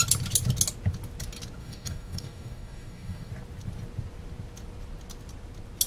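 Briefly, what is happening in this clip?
Manual caulking gun being worked.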